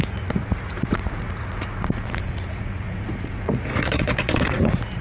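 Small wooden boat being poled through shallow water: scattered sharp knocks of the pole and feet against the wooden hull, the loudest about two seconds in, then a burst of splashing and dripping water about four seconds in as the pole is worked.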